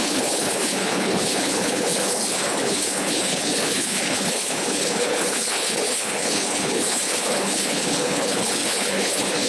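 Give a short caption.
Rotary premade-pouch bagging machine running: a loud, steady hiss with a constant hum underneath and frequent irregular clicks from its air-driven bag grippers and indexing turntable.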